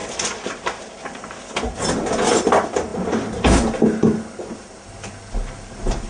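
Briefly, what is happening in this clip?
A kitchen cutlery drawer pulled open and something shoved in among the cutlery, with scattered clattering clicks and knocks.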